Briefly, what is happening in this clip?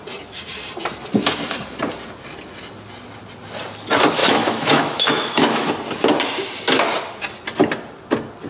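Irregular clicks, knocks and rubbing of metal parts against the sheet-metal shell of a BMW E46 door as a window regulator is worked into place and its mounting nuts are started.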